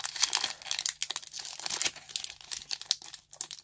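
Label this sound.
foil wrapper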